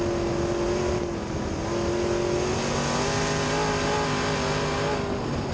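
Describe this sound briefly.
B-Mod dirt track race car's V8 engine heard from inside the cockpit at racing speed, its pitch rising and falling several times as the car laps the track, with a steady rush of noise underneath.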